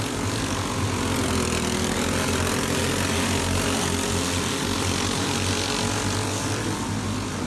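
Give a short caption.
Small winged dirt-track sprint car running practice laps, its engine note rising and falling as it circles the track.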